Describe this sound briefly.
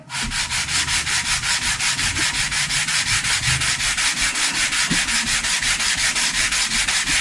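Aluminium Ducati oil pump housing being lapped by hand, rubbed rapidly back and forth on an abrasive-covered flat steel plate in quick, even strokes to flatten its face and remove machining marks.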